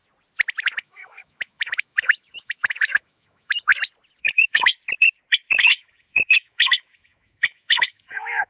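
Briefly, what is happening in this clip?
Common quail calling.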